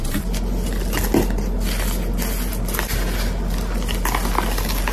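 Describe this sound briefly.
Hands squeezing and crushing chunks of dyed chalk, a steady run of dry crunching and crackling as the lumps crumble to powder.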